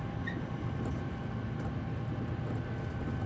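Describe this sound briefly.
Cummins ISL9 diesel of a 2010 NABI 40-ft transit bus, heard from on board, running steadily under way with a few faint whining tones.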